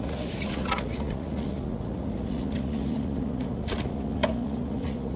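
A few scattered light clicks and knocks as a ScanEagle drone's wing is handled and fitted to its fuselage, over a steady low hum.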